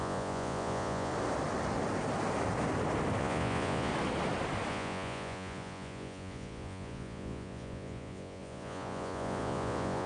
Chenggong Township, Taiwan - Sound of the waves
Sound of the waves, In the beach, Very hot weather
Zoom H2n MS+ XY
Taitung County, Taiwan